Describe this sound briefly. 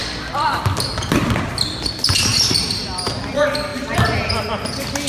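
Basketball game on a hardwood gym court: the ball bouncing in sharp knocks, short high squeaks, and indistinct shouting from players and onlookers, echoing in the large hall.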